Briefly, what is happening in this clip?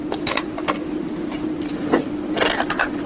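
Irregular small clicks, taps and scrapes of a black plastic Raspberry Pi case being handled, its lid fitted and small screws driven in with a precision screwdriver.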